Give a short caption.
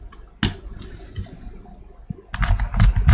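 Plastic clicks and knocks from a Bluetooth speaker's housing being handled and put back together.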